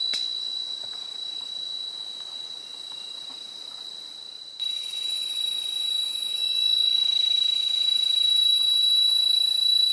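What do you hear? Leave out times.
Rainforest insects calling: a steady high-pitched whine throughout.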